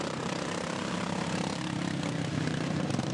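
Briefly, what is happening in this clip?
Engines of ride-on racing lawn mowers running hard, rising and falling in pitch as the mowers speed up and slow down.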